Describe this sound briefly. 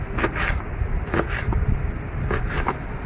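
Sharp knife finely chopping green chillies against a metal plate.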